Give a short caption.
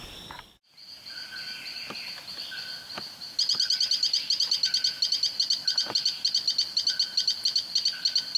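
An Ischnocnema frog giving short chirps at irregular intervals over a steady high whine.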